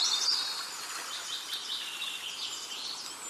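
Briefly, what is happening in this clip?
Small birds chirping and trilling over outdoor background noise that swells and fades several times.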